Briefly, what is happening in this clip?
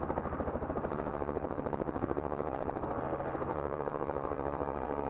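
Small two-bladed helicopter flying low and close, its rotor and engine making a steady drone.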